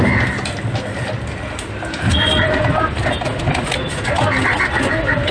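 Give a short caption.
Metal spatula stirring and scraping epoxy resin and hardener in a plastic tub, with scattered clicks and taps against the tub.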